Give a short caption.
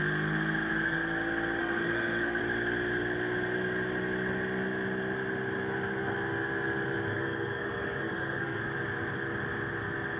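Outboard motor driving an aluminium jon boat.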